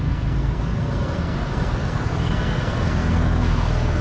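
Street traffic: engines of nearby vehicles running in a steady low hum over general street noise.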